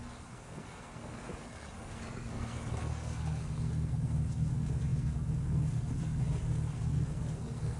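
Low, steady boat motor rumble on the water, swelling louder about three seconds in and then holding.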